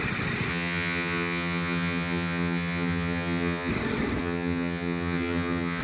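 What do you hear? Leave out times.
A motorcycle engine running steadily while being ridden, with road noise.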